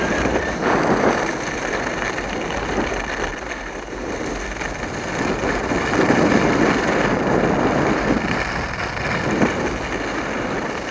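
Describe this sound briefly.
Skis sliding and scraping over groomed snow.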